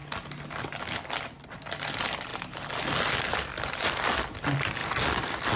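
Packaging crinkling and rustling as a delivered package is handled and unwrapped. The rustles are irregular and grow louder and busier in the second half.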